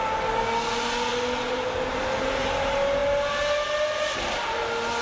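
Lamborghini Aventador V12 with a Brilliant Inconel aftermarket exhaust pulling under steady acceleration, its pitch climbing slowly for about four seconds, then dropping sharply at an upshift. Heard from inside the cabin, with tunnel echo.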